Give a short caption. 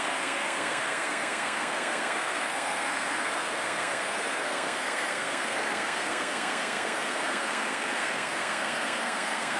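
Ouzoud Falls, a large waterfall pouring down a cliff into its pool: a loud, steady, unbroken rush of falling water.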